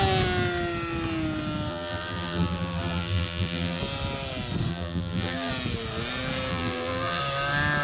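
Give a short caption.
The 10 cc nitro glow engine of an RC plane in flight, buzzing continuously. Its pitch swings up and down as the throttle changes and the plane passes, and it holds steady for stretches at high power.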